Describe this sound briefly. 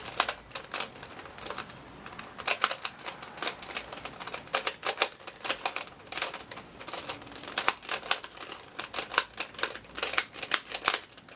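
A stiff plastic 2x2 puzzle cube (an Eastsheen 2x2) being turned fast by hand: a dense, irregular run of plastic clicks and clacks as the layers are forced round. The cube is super stiff and hard to turn.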